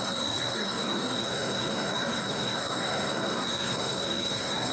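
Kawasaki T-4 jet trainers' twin turbofan engines running at low taxi power, a steady high-pitched whine of several held tones over a constant rush of jet noise.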